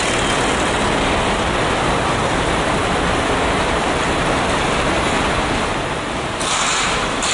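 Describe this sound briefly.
Steady city street ambience: a continuous hum of traffic.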